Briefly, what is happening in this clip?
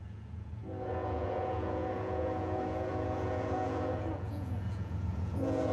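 Union Pacific freight locomotive's air horn sounding for a grade crossing as the train approaches: a long blast, a short one.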